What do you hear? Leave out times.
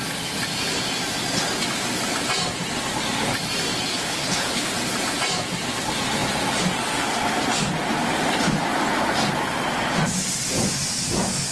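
Class 52 steam locomotive 52 4867 working under steam.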